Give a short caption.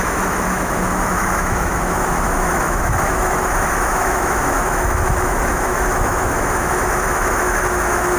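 RC One Xtreme quadcopter's motors and propellers whining at a distance, the pitch sliding slowly down and up as it flies, over steady wind noise on the microphone with a few low thumps.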